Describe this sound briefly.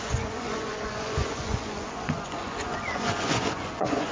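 Honeybees buzzing around an opened hive, their wavering hum drifting as bees fly past.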